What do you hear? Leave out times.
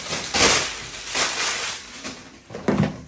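Hands rummaging in a cardboard box of plastic supplement containers.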